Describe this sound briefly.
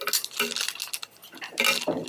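Small plastic robot-kit parts clicking and clinking as they are handled and pulled apart, with a plastic bag crinkling now and then.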